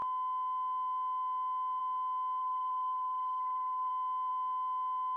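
Steady 1 kHz test tone, the line-up tone recorded between spots on a broadcast commercial tape, held at one unwavering pitch.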